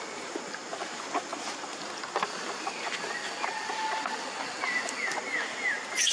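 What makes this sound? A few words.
baby monkey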